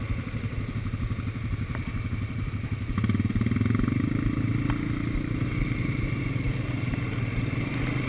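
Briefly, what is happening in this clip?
Quad bike engine running under way on a gravel track.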